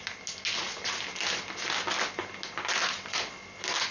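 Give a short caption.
Clear plastic bag crinkling and rustling in irregular bursts as hands pack a chicken into it and press it flat.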